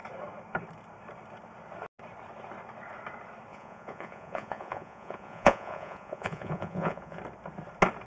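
Irregular clicks and knocks over a steady background noise, with two sharper, louder knocks about five and a half and seven and a half seconds in: the rattle of sewer inspection camera gear and push cable as the camera is moved through the pipe.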